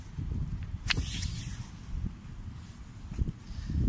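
Strong wind buffeting the microphone: an uneven low rumble that rises and falls in gusts, with a brief sharp rustle about a second in.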